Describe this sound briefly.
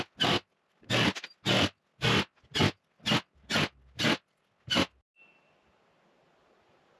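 A laugh over loud handling noise.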